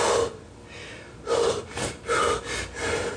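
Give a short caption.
A man breathing hard under exertion while lifting dumbbells: about seven forceful breaths in and out, several ending in a falling grunt.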